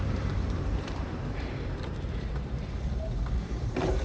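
Idling work truck engine, a steady low hum, under the noise of bicycle tyres rolling on the road, with a few knocks about three and a half seconds in.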